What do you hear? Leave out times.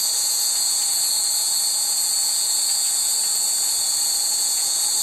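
Steady, unbroken high-pitched chorus of insects singing in the trees.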